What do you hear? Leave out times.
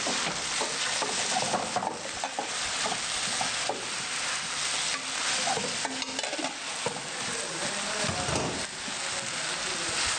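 Chopped onions sizzling in oil in a nonstick frying pan on a gas hob, stirred with a wooden spatula that scrapes and taps against the pan.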